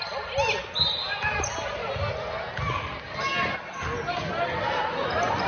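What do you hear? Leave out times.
Basketball dribbling on a hardwood gym floor amid spectators' voices, echoing in a large gym.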